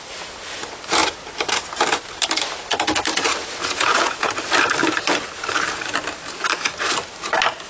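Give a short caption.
A product box of cardboard and clear plastic being opened by hand, with a busy run of quick clicks, taps and crinkles as the flap and plastic insert are pulled apart.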